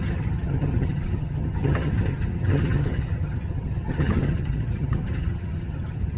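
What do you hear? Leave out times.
City bus in motion: a steady low rumble of engine and road that swells and eases with the traffic.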